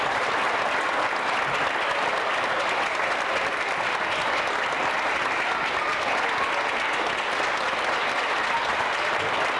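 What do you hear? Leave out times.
Audience applauding: a long, steady round of clapping from a full congregation.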